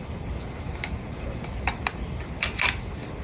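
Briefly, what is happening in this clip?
Metal telescopic pole segments being fitted together by hand.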